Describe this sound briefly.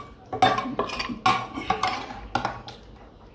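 Metal cutlery knocking and clinking against pots and plates: a string of irregular sharp knocks, some with a short ring.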